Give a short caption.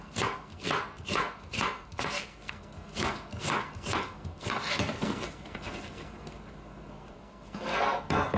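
Kitchen knife chopping on a cutting board.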